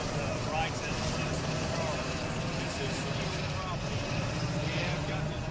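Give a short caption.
A steady low engine drone, with indistinct voices talking faintly underneath it.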